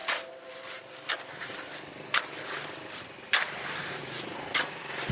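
Sharp knocks of a tool striking, about one every second, over a steady background hiss. A low, steady hum comes in suddenly near the end.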